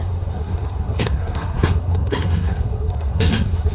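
Split firewood pieces knocking and clattering together as they are handled and fed into a small metal wood stove, with several sharp knocks a second or so apart. A steady low rumble runs under the knocks.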